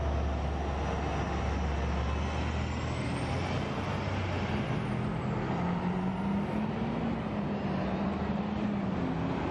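City transit buses pulling past close by, their engines running with a deep rumble and then climbing and falling in pitch as a bus accelerates away. A faint high whine rises and falls twice over the street traffic.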